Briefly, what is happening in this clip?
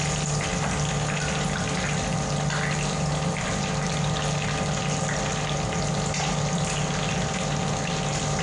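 Fish frying in shallow oil in a pan: a steady sizzle with scattered small crackles and pops, over a constant low hum.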